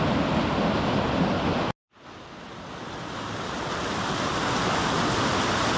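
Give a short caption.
Mountain stream rushing over rocks in small rapids: a steady, loud rush of white water.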